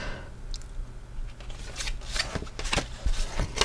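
Paper greeting cards being handled: soft rustles and crinkles with a few light taps as one card is opened and the next is picked up from the pile.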